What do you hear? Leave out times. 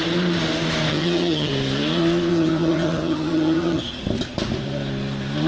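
Rally car engine at full throttle on a dirt stage, its pitch climbing and dropping in steps through gear changes. It is heard over several passes.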